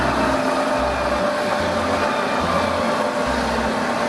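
Concrete mixer truck driving past with its engine running and steady road and traffic noise.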